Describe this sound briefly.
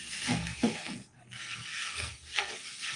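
Crinkling and rustling of the plastic wrap around a boxed built-in gas hob, with cardboard and foam packing rubbing as the hob is lifted in its box.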